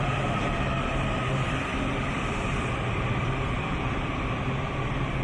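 Washington Metro 7000-series subway train standing at the platform, giving off a steady electrical hum with a low drone and a faint higher whine.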